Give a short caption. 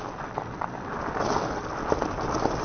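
Mountain bike tyres rolling over a gravel road, a steady crackling rush.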